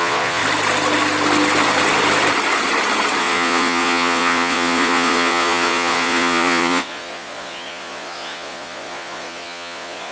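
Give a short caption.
A shallow woodland creek running over rocks.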